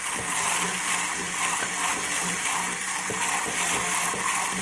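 Handheld immersion blender running in a glass mason jar, churning a thick ceramic glaze slurry as added water is worked in; a steady motor hum under the noise of the blade.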